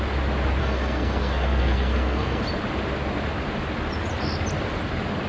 ratingen, scharzbachtal, hackenbergweg, brücke
aufnhame morgens, auf brücke über kleinen lebhaften bach
- soundmap nrw
project: social ambiences/ listen to the people - in & outdoor nearfield recordings